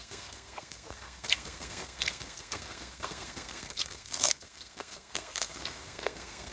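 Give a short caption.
Close-miked eating: chewing and crunching with frequent sharp crackles and mouth clicks, as mouthfuls of rice, raw cucumber and fried salted fish are eaten. A low steady hum lies underneath.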